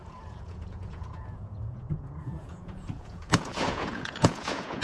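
Three shotgun shots fired in quick succession about a second apart, starting about three and a half seconds in, each ringing out over the water. Before them, a few faint duck calls.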